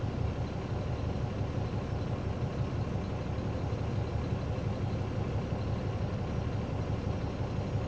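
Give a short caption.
A 2009 NABI 416.15 transit bus with a Caterpillar C13 ACERT diesel, heard from inside the bus.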